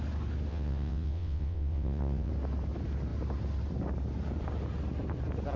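Strong wind buffeting the microphone over a steady low drone from the boat's engine, with waves splashing against the hull in rough sea.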